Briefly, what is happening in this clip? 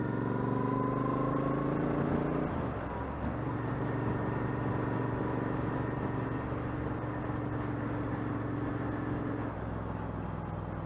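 Royal Enfield Interceptor 650's parallel-twin engine running while riding.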